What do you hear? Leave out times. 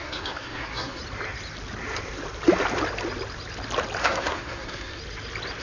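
Mallards on the water: faint splashing as a drake bathes, with a few short, soft duck calls.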